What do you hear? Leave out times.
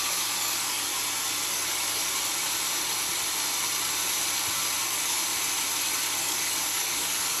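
Homemade bandsaw sawmill running steadily, its blade cutting through a teak log.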